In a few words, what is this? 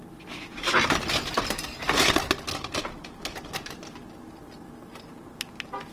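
car horn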